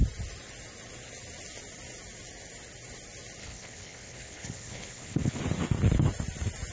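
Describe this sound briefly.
Red-hot metal ball sizzling as it sinks into a block of mozzarella cheese, a steady high hiss.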